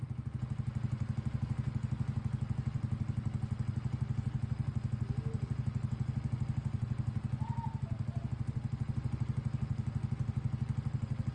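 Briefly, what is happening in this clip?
Suzuki Raider J Fi 115's single-cylinder four-stroke engine idling steadily with its throttle body open to the air, freshly set to 0.04 mm intake and 0.11 mm exhaust valve clearance.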